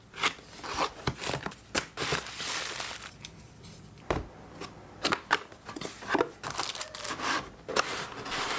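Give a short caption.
A cardboard Tamron lens box being handled and opened by hand: scraping and sliding cardboard and crinkling wrapping, broken by sharp clicks and taps.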